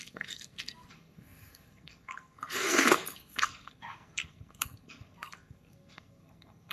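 Close-up eating sounds: a man chewing a mouthful of rice eaten by hand, with small wet mouth clicks and the squish of fingers working through the food. One louder rushing noise, lasting under a second, comes about two and a half seconds in.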